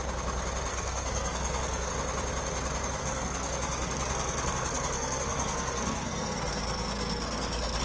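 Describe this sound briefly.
Shantui SD22 bulldozer's diesel engine running steadily under load as the crawler pushes dirt with its blade.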